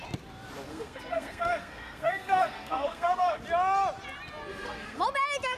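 Voices shouting from the touchline of a youth soccer match: a quick run of short, high-pitched calls, then near the end one long drawn-out shout that rises sharply in pitch and is held.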